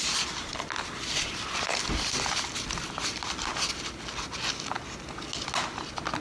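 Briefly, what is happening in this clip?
Thin black plastic nursery pot crinkling and clicking as it is squeezed and flexed, with the rustle of soil and roots tearing loose as a succulent is worked out of it. Irregular small clicks.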